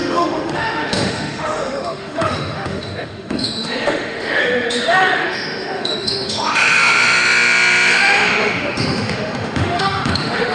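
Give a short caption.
A basketball bouncing on a hardwood gym floor, with indistinct voices echoing in a large gym.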